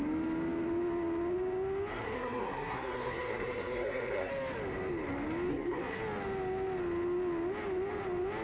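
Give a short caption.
Non-wing micro sprint car's motorcycle-derived engine at racing speed, heard onboard.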